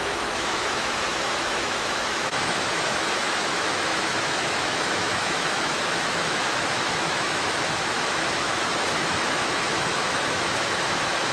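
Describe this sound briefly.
Steady industrial machinery noise of a factory floor.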